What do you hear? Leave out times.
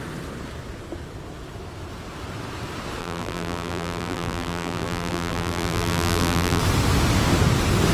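Ocean surf.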